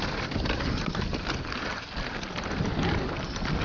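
Mountain bike rolling fast down a dirt trail: a steady low rumble of wind over the camera microphone and tyres on the ground, with scattered clicks and rattles from the bike.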